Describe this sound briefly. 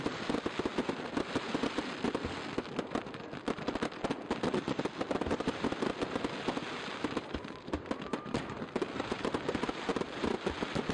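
Aerial firework shells bursting at a fireworks show: a loud, dense, unbroken run of overlapping bangs and crackling.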